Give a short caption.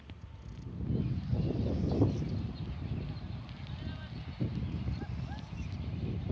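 Low, uneven rumbling of wind buffeting the microphone.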